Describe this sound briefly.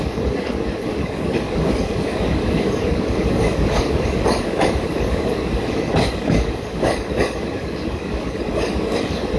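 Indian Railways passenger coach running at speed, heard from its open doorway: a steady rumble of wheels on the rails with clickety-clack over the rail joints and sharper clacks at times.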